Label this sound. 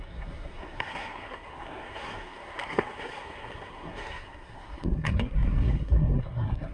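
wind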